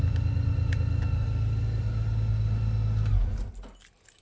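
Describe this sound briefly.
2015 Honda Gold Wing GL1800's flat-six engine idling steadily, with a few light clicks over it.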